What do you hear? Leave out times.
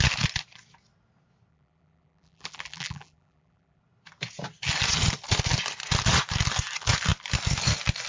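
Packaging of a minifigure set being torn open and crinkled in two long crackling stretches.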